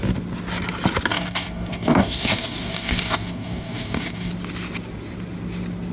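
Paper cards and a cardboard box being handled: faint rustling and sliding as instruction leaflets are pulled out, with the loudest scrape about one and a half seconds in. A faint steady low hum runs underneath.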